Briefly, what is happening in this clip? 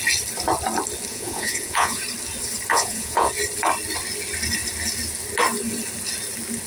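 Steel spoon scraping and knocking against a metal kadai while stirring paneer cubes frying in oil, over a steady sizzle.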